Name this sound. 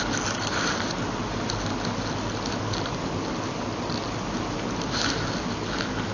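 stylus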